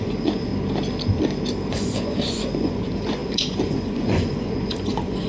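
A person chewing a mouthful of spicy papaya salad with glass noodles and seafood: soft, wet crunching and mouth sounds in scattered small bursts, with one sharper click about three and a half seconds in.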